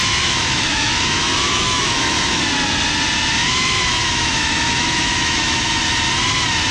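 FPV quadcopter's brushless motors and propellers whining steadily over a rush of air, heard from the camera on the drone itself. The pitch wavers gently with the throttle and jumps up sharply near the end.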